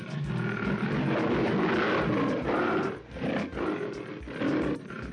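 Tiger roaring: one long roar, then several shorter growling roars.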